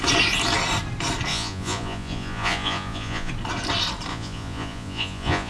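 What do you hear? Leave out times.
Wet chewing and lip-smacking of chewy, spicy squid tentacles close to the microphone, with irregular sticky clicks and squelches.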